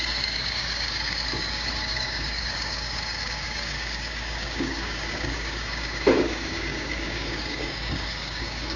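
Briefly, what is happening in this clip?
HO-scale model double-stack freight train rolling past, a steady rumble of small wheels on track with a few sharp clicks.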